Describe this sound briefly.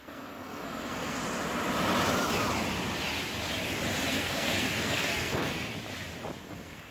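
An ICE 2 high-speed train passing at speed.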